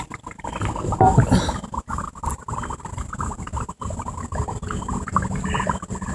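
Dry ice bubbling in hot soapy water in a cup: a dense, steady crackle of small pops and fizzing as the bubble foam dome grows. One louder sharp knock sounds about half a second in.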